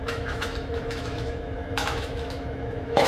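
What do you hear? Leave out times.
Small parts of a BGA rework station, its pickup tubes and nozzles, being picked out and handled: a few separate light clicks and clacks.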